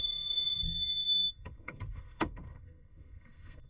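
An RV power inverter's alarm gives one long, loud, high-pitched beep that cuts off suddenly about one and a half seconds in, as power to the system is being disconnected. Scattered clicks and knocks of wiring being handled follow.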